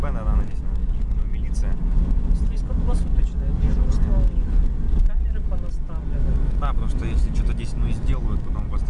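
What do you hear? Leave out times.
Steady low rumble of a car's engine and tyres on the road, heard from inside the cabin while driving at highway speed.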